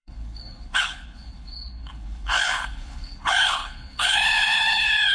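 Albino Pacman frog giving distress screams as it is poked: three short cries, then one long scream of about a second and a half near the end.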